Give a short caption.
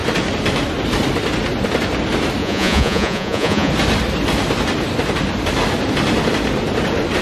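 Diesel train passing close by, its wheels clacking in a steady rhythm over the rail joints.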